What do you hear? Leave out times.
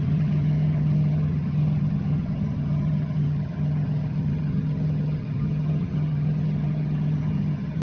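Lamborghini Aventador SV's 6.5-litre V12 idling steadily.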